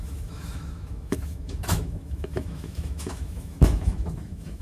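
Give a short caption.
Passenger train carriage running, heard from inside: a steady low rumble with scattered knocks and rattles.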